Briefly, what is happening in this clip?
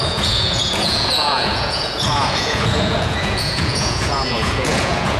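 Indoor basketball game: a basketball bouncing on a hardwood gym floor amid players' shouts and footfalls, all echoing in a large gymnasium.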